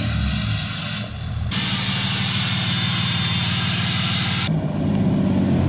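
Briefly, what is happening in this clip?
The 5.9 Cummins diesel of a 2003 Dodge Ram, fitted with a BD Howler VGT turbo, running in three cut-together clips.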